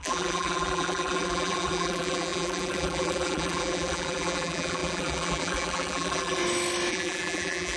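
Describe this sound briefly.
Electric bench grinder running with a steady whine while a steel knife blade is held against its spinning wheel, the grinding hiss swelling and fading as the pressure changes.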